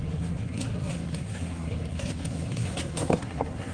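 Hardcore rubble being scraped up by gloved hands and dropped into a bucket, with two sharp knocks of stone about three seconds in. A steady low engine hum runs underneath.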